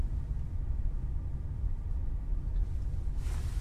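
Steady low rumble of background noise inside a parked car's cabin, with no distinct events.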